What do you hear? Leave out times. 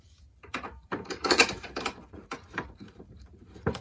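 Metal clicks, knocks and clinks from handling a portable propane camp stove and its small green propane cylinder and hose: scattered sharp knocks in clusters with quieter gaps between.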